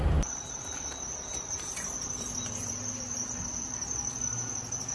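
Loud in-car road and engine noise cuts off about half a second in, giving way to the quieter steady sound of a gas pump filling a car: a thin high-pitched whine over a faint low hum.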